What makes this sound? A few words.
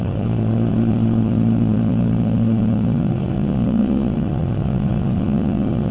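airplane engine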